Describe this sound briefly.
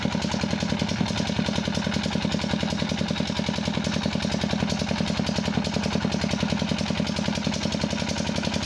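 Single-cylinder Petter diesel engine running steadily with an even, fast beat as it drives a tubewell pump, with water pouring and splashing from the delivery pipe into a concrete tank.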